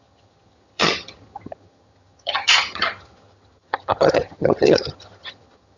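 Silicone rubber thickened with a thixotropic agent to an icing-like paste, being dabbed and spread onto an upright mould surface with a wooden stir stick: a few short dabs and knocks, with a quick run of them about four seconds in.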